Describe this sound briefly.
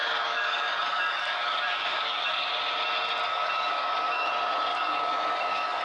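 HO scale model diesel locomotives and a freight car rolling past close by.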